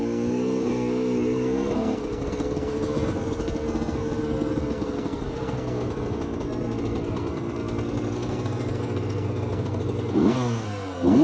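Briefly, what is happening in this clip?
1990 Suzuki RM125 two-stroke single-cylinder engine being ridden, revving up and down repeatedly. The pitch rises and falls in quick swings several times.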